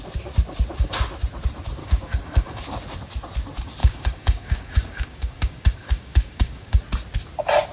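Fine-mesh metal sieve of flour being shaken and tapped by hand in quick, even strokes, about five a second, with the soft rustle of flour through the mesh. It ends with one louder knock.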